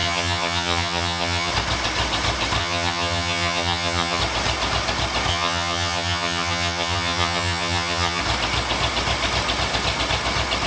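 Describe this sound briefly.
Ford 351M V8 idling steadily while still cold and warming up, running on a newly installed carburetor.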